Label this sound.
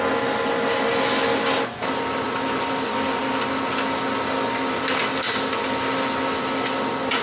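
document scanner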